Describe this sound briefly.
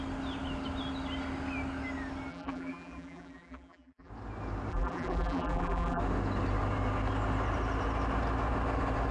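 Diesel locomotive hauling a freight train, approaching at low speed.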